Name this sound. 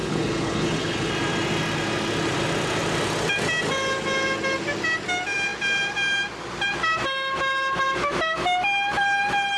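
tractor horn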